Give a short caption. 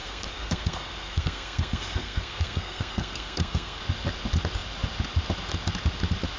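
Computer keyboard being typed on.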